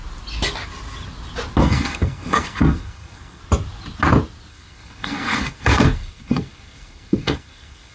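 Old wooden spirit level and wooden boards being handled and set down on a wooden workbench: a series of about eight dull knocks of wood on wood, with a short scuff of wood sliding between them.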